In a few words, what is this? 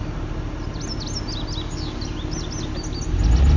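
car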